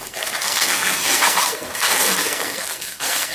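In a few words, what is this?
balloons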